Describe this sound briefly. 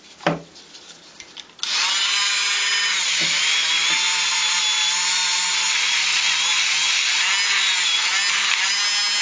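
A few handling clicks and a sharp knock of metal parts.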